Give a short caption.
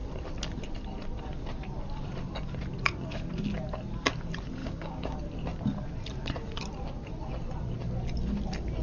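A man chewing mouthfuls of rice and side dishes eaten by hand, close to the microphone, with many short sharp clicks from the mouth and fingers scattered throughout.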